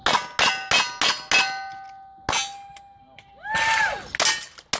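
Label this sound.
gunshots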